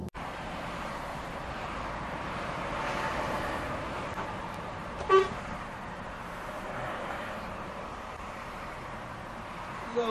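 Steady road and engine noise from a truck driving on a motorway, with one short, loud horn toot about five seconds in.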